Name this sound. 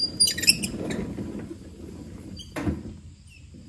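cart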